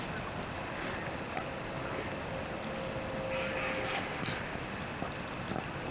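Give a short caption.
Crickets chirping, a steady high trill throughout, with a few short sharp clicks.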